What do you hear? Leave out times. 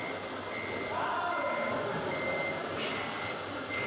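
Reversing warning beeper from a radio-controlled scale truck's sound module, beeping evenly at one pitch while the truck backs a container trailer.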